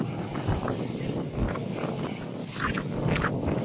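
Steady low rumbling outdoor background noise, with a short laugh near the end.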